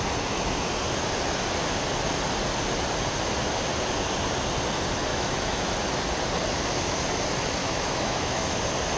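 Steady rush of running creek water over rocks, an even, unchanging hiss.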